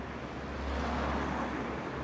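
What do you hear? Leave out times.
Road traffic.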